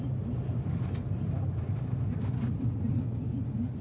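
Steady low rumble of engine and road noise inside the cabin of a moving vehicle, with a few faint clicks.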